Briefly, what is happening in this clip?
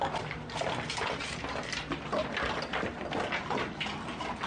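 Several dogs eating from steel and plastic slow-feeder bowls: a steady, irregular clatter of kibble rattling and bowls knocking, mixed with chewing and lapping.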